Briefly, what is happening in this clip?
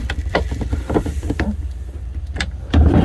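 Hard plastic parts clicking and knocking as an RV toilet's plastic water valve assembly is handled and fitted back into place by hand.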